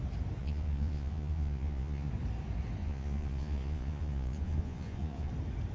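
City street ambience: a steady low rumble of passing traffic.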